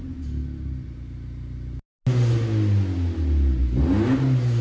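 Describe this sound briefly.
2018 Honda Accord LX's 1.5-litre turbocharged four-cylinder being revved through a straight-piped exhaust (straight pipe from the resonator back, muffler delete, quad tips), heard at the tailpipes.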